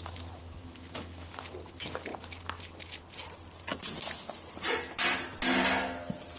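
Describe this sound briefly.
Metallic clinks and clanks of a wrench, steel nut and bolt being handled at a Skidmore bolt-tension calibrator as a tested bolt is taken out.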